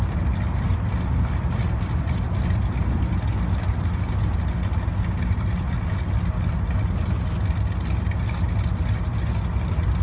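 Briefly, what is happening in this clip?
Classic muscle car's engine idling steadily with a deep, low note as the car creeps forward and waits to pull out.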